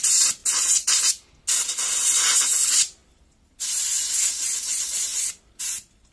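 Can of compressed air blowing through a straw nozzle into a laptop cooling fan and heatsink: a run of short bursts, then two longer blasts of a second or two each and one last short burst. A single tap near the end.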